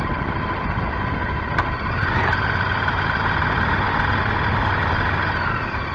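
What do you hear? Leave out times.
Honda Varadero XL1000 motorcycle's V-twin engine running on the move.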